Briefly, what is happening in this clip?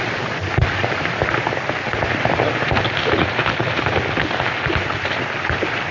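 Horses galloping over dirt and brush, a dense patter of hoofbeats. It swells and fades in several bursts.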